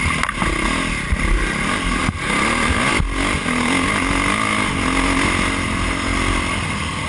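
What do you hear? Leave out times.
Off-road dirt bike engine, heard up close from the bike it is mounted on, revving up and down as it is ridden along a rough trail, with sharp knocks and clatter from the bike over bumps.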